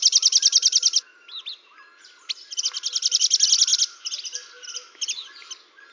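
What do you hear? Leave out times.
Small songbirds singing.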